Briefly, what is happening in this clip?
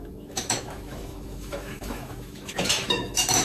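Porcelain bowls and chopsticks clinking and knocking at the table during a meal, irregular sharp clicks, with short stretches of slurping noodles and broth.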